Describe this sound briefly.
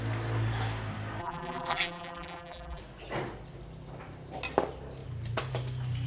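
A metal ladle clinking and scraping against a metal wok while food is served onto a plate, with about five separate sharp clinks. A low steady hum runs underneath.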